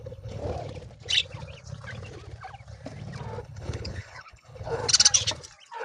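Budgerigars chirping and fluttering over a low steady rumble, with a louder rustling burst about four and a half seconds in.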